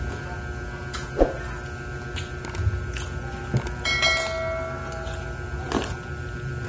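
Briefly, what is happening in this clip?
Crisp deep-fried pork head skin (crispy ulo) being torn by hand and chewed, giving a series of sharp crackles and crunches.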